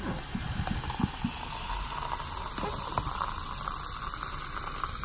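Dr Pepper soda pouring from a can into a plastic cup, the stream splashing in and the cola fizzing as a head of bubbles rises. A steady fizz.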